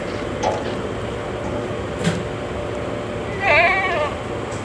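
A goat bleats once near the end, a single wavering call over steady background noise.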